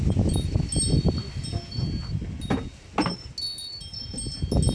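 Wooden boxes being set down and shifted on a table, with a sharp knock about three seconds in. Chimes ring high and thin in the background.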